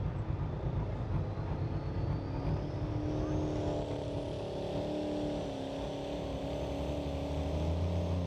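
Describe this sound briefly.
Turbocharged diesel pickup pulling a sled at full throttle.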